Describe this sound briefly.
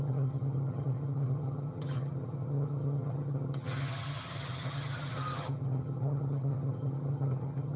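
Cordless drill driving screws into a wooden bar in three bursts.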